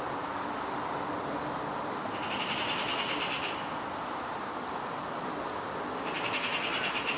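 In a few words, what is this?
animal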